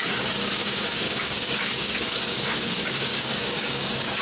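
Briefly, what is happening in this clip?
Gopchang (intestines) and vegetables sizzling on a hot flat steel griddle while a metal spatula scrapes and turns them, with repeated scrapes and clacks against the plate.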